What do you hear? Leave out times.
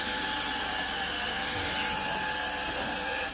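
Carpet-cleaning extraction wand drawn across carpet.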